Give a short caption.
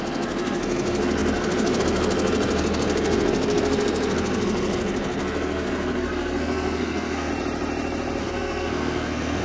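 2000 Cummins ISC 8.3-litre inline-six turbo diesel running on a test stand. It idles.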